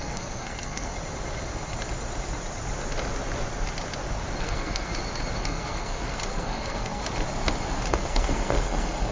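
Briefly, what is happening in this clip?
A steady, high-pitched chorus of summer insects, with a few faint clicks.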